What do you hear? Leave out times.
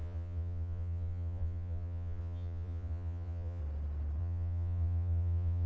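Steady deep rumble of outdoor city ambience.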